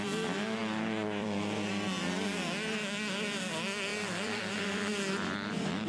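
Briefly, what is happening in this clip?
Several small-displacement motocross bike engines revving hard and shifting as riders race around the track, their pitches overlapping and constantly rising and falling.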